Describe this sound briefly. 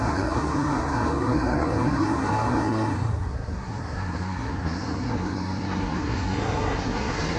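Jet boat's crate 454 big-block V8, with a Berkeley JC jet pump, running underway over wind and water rush.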